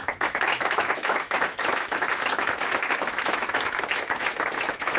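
Audience applauding: many hands clapping at once, starting suddenly and carrying on steadily.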